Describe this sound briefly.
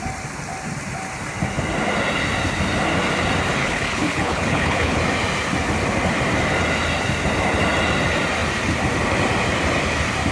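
Japanese railway level-crossing warning bell ringing in a steady rapid rhythm.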